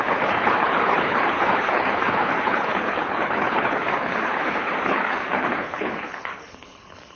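Studio audience applauding, steady at first, then dying away about six seconds in.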